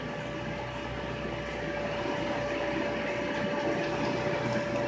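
Steady electric motor hum of the air blower that keeps an inflatable water slide inflated, with a constant whine and a faint hiss, growing a little louder about one and a half seconds in.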